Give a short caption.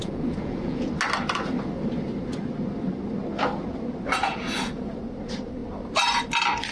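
Restaurant kitchen at a sauté station: a steady low kitchen hum, with short clanks and scrapes of metal pans and utensils.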